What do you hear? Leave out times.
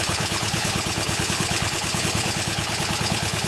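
Honda air-cooled parallel-twin motorcycle engine idling with an even beat, running on a newly fitted ignition coil: a sign the new coil works.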